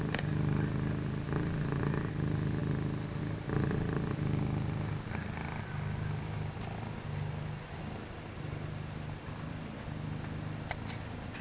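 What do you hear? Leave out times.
Domestic cat purring close to the microphone while being stroked.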